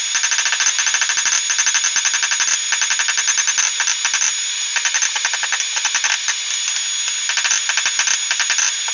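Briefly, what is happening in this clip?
Hand hammer striking a red-hot steel bar on an anvil in quick, repeated blows, each strike ringing off the anvil. The blows add hammer-mark texture to the bar's surface.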